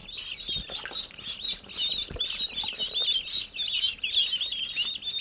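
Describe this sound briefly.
A large group of ducklings peeping all together, a dense, continuous chorus of short, high peeps that eases a little at times.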